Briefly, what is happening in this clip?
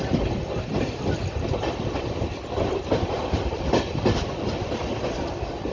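Passenger express train in motion, heard from its coach doorway: steady wheel-and-rail rumble with continual clickety-clack of the wheels over the track.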